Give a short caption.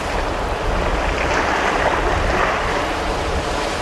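Sea waves washing onto the shore: a steady rush of surf with gentle swells.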